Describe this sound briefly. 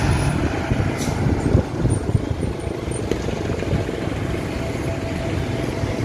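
Airbus A320-251N's CFM LEAP-1A turbofans on final approach: a steady rumble.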